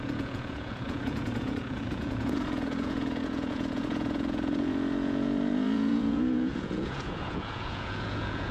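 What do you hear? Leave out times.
Dirt bike engine running on a trail ride, heard from on the bike.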